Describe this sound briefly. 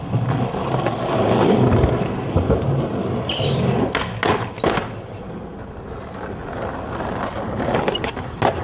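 Skateboard sounds: urethane wheels rolling on pavement, broken by several sharp clacks and slaps as the board is popped and landed.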